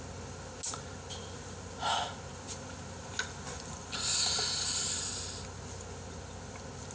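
Sharp clicks of wooden chopsticks on the food trays, the loudest just under a second in, and a breathy snort through the nose lasting about a second and a half, starting about four seconds in.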